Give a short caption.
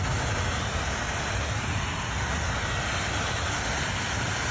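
Handheld hairdryer running steadily, a constant rushing hiss of air, as it blows across a pool of wet resin.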